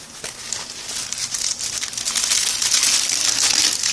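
Plastic packaging crinkling as it is handled, growing louder over the second half.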